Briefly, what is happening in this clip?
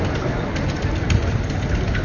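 Urban street ambience: a steady low rumble with many light clicks and taps scattered through it, like footsteps and passing bicycles on cobblestones.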